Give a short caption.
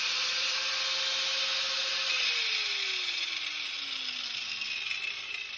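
Angle grinder with a cut-off wheel starting up and cutting through a stainless steel braided hose wrapped in masking tape: a steady high motor whine under a loud hiss of the cut.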